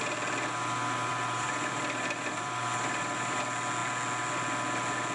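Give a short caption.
Milling machine running steadily, a steady hum with several held tones, as its custom-made cutter plunges into a metal mold block. The cutter is not cutting easily, which the machinist thinks may need more relief ground behind its cutting edge.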